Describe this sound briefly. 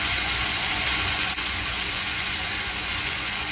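Diced onion and peppers sizzling steadily as they fry in olive oil in a non-stick pan.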